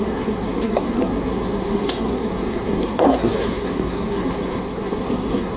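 Plastic food wrapping and a plastic container handled on a table: a few light clicks and rustles, with one sharper knock about two and a half seconds in, over a steady room hum.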